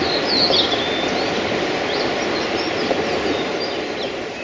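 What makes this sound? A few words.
bird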